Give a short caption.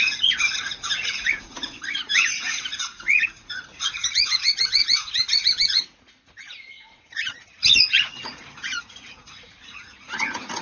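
Cockatiels chirping, whistling and squawking in rapid bursts of chatter, the kind of calling used to stimulate cockatiels to breed.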